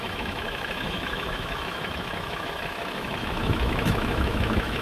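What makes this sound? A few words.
boat engine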